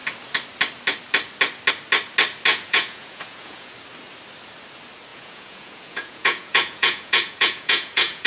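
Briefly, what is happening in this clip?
A hammer driving nails to fix bamboo roofing onto a wooden pole frame.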